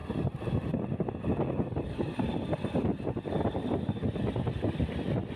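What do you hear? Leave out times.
TVS motorcycle running as it is ridden along a road, heard from the rider's seat, a continuous loud engine and riding noise.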